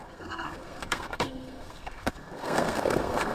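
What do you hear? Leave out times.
Skateboard rolling on concrete, with many sharp pops and clacks from tail snaps, board flips and landings.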